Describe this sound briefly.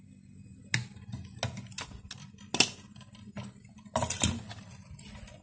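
Sharp clicks and metallic clinks of hand tools on a refrigerator's copper process tube: cutting pliers snipping the charging line where it is pinched off by locking pliers, with tool handling in between.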